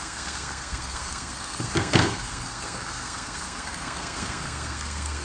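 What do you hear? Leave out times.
Fresh-tomato stew sizzling and simmering in a pan.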